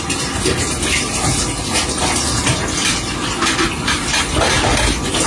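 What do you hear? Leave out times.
Water running from a kitchen tap, with a few light knocks of bowls or utensils.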